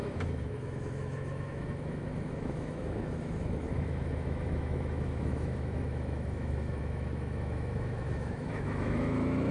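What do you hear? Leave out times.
1999 Honda Deauville NT650V's V-twin engine running under a rider on the move, with wind and road rush.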